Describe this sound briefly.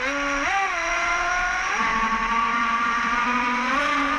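Radio-controlled speedboat's motor whining under way.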